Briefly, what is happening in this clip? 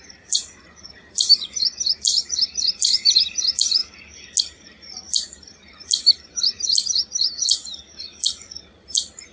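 Zitting cisticola calling.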